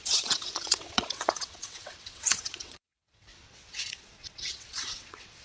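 Footsteps crunching and rustling through dry leaves and brush, in irregular steps, breaking off for a moment about three seconds in and then going on.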